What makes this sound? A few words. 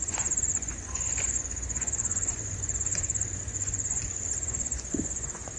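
insect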